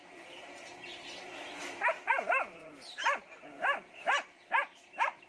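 A puppy yipping: a run of about eight short, high yips starting about two seconds in, the first three in quick succession and the rest about half a second apart.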